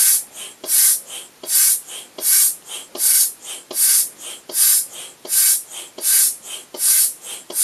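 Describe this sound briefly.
Foot pump pushing air through its hose into an inflatable vinyl beach ball.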